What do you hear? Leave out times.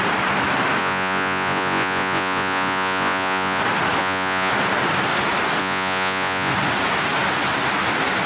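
Flash floodwater pouring down a garage entrance ramp: a loud, steady rush of water.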